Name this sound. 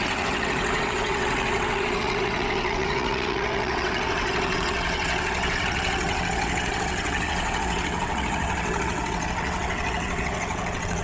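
grader engine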